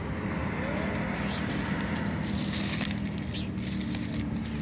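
Steady street-traffic rumble with a low engine hum, and a few short crackles of a cat crunching dry kibble off a paper sheet.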